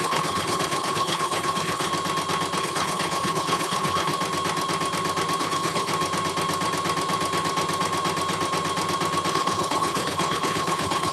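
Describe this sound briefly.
CNY E900 computerized embroidery machine stitching out a test design: the needle runs at a rapid, even rate over a steady motor whine.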